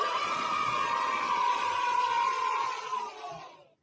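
A crowd of children cheering and shouting together. It starts suddenly and fades away near the end.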